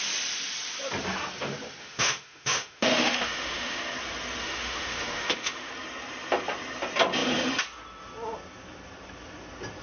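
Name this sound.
steam locomotive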